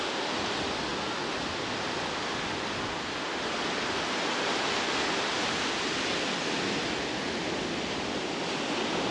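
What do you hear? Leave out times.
Ocean surf washing onto a beach.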